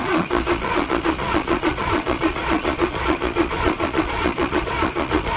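Starter motor cranking a VW 2.0 TDI (CBDC) common-rail diesel, heard from inside the cabin, in an even rhythm of about four pulses a second for about five and a half seconds. Near the end the engine catches and settles into a diesel idle. This is the first start after an intake manifold repair and fuel priming.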